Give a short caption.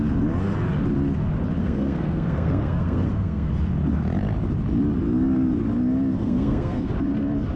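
Yamaha motocross bike's engine heard from a camera on the bike while riding a dirt track, its pitch repeatedly rising and falling as the rider opens and closes the throttle and shifts.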